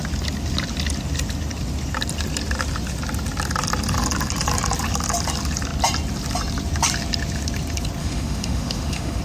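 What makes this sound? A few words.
tea pouring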